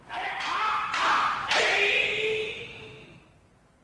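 Loud shouted kiai during a paired bokken exercise, with about three sharp wooden clacks of the bokken striking in the first two seconds; the last shout is drawn out and fades near the end.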